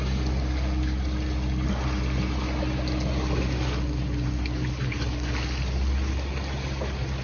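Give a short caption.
A steady low hum under an even wash of outdoor wind and water noise.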